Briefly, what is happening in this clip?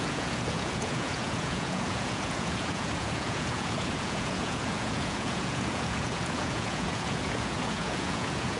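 Highland river water flowing steadily over rocks, a continuous even rush.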